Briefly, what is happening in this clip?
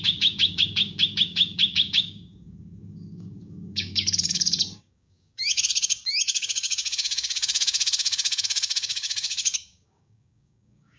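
Cucak kinoi (leafbird) singing loudly.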